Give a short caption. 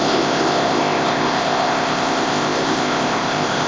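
Steel pipe mill machinery running: a loud, steady hiss with several steady humming tones.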